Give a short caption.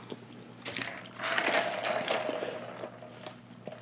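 A drink sucked up through a straw from a foam cup.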